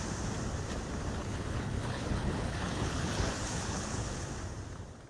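Small waves breaking and washing up a sandy beach, with wind rumbling on the microphone; the sound fades out near the end.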